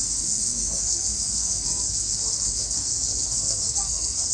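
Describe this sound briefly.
Steady, high-pitched insect chorus buzzing without a break, with faint voices underneath.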